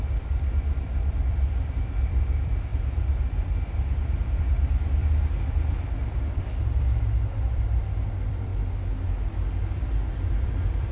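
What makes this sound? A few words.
diesel locomotive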